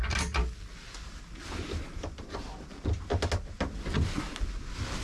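Push-button latch on a wooden cabin locker door clicking sharply, followed by a couple of lighter clicks. A few more light clicks and knocks of wooden joinery come about three to three and a half seconds in.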